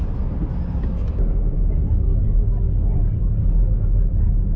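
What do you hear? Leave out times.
Low rumble of a diesel coach bus's engine with passengers murmuring as they board.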